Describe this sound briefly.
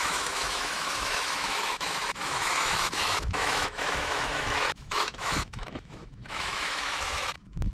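Cordless hedge trimmer running, its reciprocating blades cutting through shrub foliage. It runs in long stretches with several brief stops as the trigger is released.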